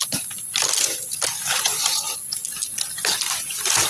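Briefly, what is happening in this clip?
Fresh green palm fronds rustling, crackling and snapping as hands weave and tuck the leaflets into a basket-shaped nest, in irregular bursts with a brief lull late on.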